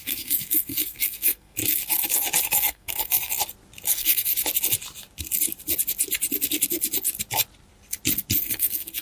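Toothbrush bristles scrubbing across the connector of a GoPro Hero 3+ I/O circuit board: quick scratchy strokes in about six runs, separated by short pauses.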